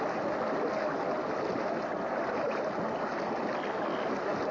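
A pack of swimmers doing front crawl, their arms and kicks splashing and churning the water in a steady wash of noise.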